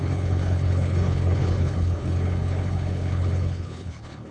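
Motor scooter engine running at a steady pitch, fading out near the end.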